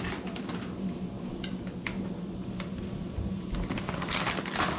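Chocolate chips being sprinkled by hand from a bag onto batter: a few light ticks and rustles, with several sharper clicks near the end, over a steady low hum.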